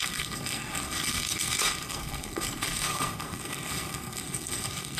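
Plastic bubble wrap crinkling and crackling as it is pulled open by hand, with one sharper snap about two seconds in. The crackling thins out after about three seconds.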